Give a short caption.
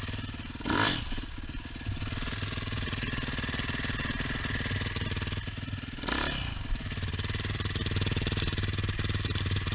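Enduro dirt bike engines.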